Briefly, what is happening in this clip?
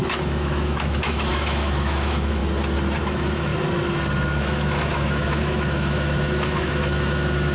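Excavator diesel engine and hydraulics running steadily with a low hum.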